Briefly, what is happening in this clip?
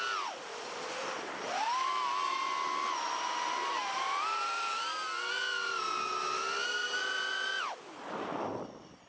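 Brushless motors and propellers of a Holybro Kopis Mini FPV quadcopter whining, the pitch rising and falling with throttle.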